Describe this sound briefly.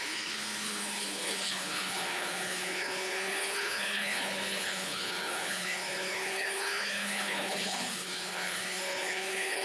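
A control-line model airplane's small glow engine runs steadily at flying speed.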